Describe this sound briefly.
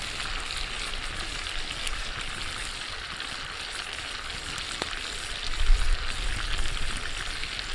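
Tomahawk steak sizzling in butter in a cast-iron skillet over an open wood fire: a steady frying hiss.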